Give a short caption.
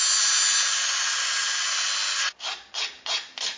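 Ash wood cleaver handle being shaped.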